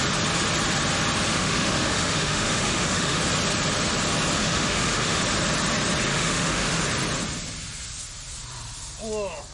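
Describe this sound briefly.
High-pressure sewer jetter blasting water through a drain pipe: a loud, steady rush of spray over the drone of the jetter's pump.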